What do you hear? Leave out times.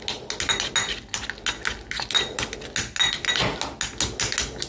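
Metal spoon stirring a thick paste in a small porcelain dish, clinking and scraping against the sides and bottom in quick, irregular taps, some with a faint ring.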